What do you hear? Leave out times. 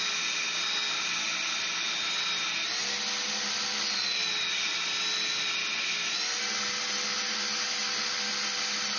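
Einhell TC-BS 8038 800-watt belt sander, mounted belt-up, running steadily with a steel blade held against the moving abrasive belt to grind its edge. Its motor whine sags a little in pitch and recovers several times as the blade is pressed on and eased off.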